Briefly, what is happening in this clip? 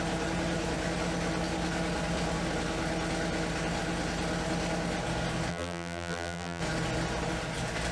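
Mopar 408 stroker small-block V8 idling steadily early in its first run in the truck.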